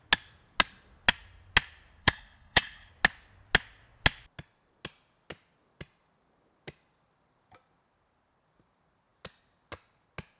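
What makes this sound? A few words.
hatchet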